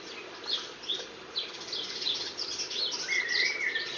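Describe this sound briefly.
Several small garden songbirds chirping and twittering in quick, dense runs, with a few lower warbled phrases mixed in, over a faint steady hum.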